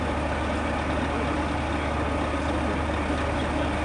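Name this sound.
truck engine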